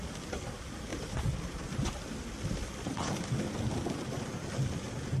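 Rain falling: a soft, even hiss with individual drops striking close by in irregular clicks, a few of them louder. The sound cuts in abruptly at the start.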